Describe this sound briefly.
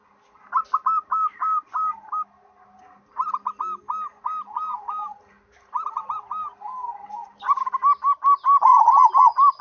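Zebra dove (perkutut) cooing with a full, big voice.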